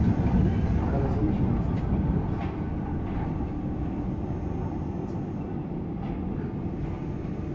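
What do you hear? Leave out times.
Suspended H-Bahn SkyTrain car running along its overhead box guideway, heard from inside the car: a steady rolling and drive noise from its rubber-tyred bogies and electric motors.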